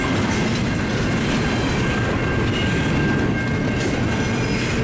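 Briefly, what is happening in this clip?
Double-stack intermodal freight cars of a CSX train rolling through the crossing, their wheels clacking and rumbling over the rails. Over them, the crossing's mechanical bells (a Safetran and a Western-Cullen-Hayes) ring steadily.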